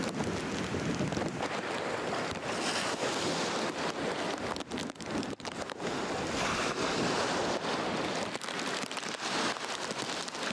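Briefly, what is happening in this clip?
Strong storm wind from an approaching hurricane buffeting the microphone over the rush of surf: a loud, unbroken rush of noise with fine crackling that swells and eases with the gusts.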